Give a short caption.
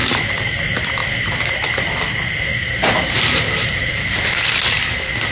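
Crinkling of a plastic snack bag handled by gloved hands, cut open with scissors and emptied, the crisp snack pieces rattling out onto a glass plate. A faint steady high-pitched whine sits underneath.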